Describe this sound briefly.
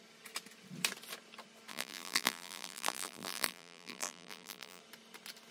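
Irregular sharp plastic clicks and taps from handling and posing small plastic action figures and setting a figure box down on a shelf, over a faint steady hum.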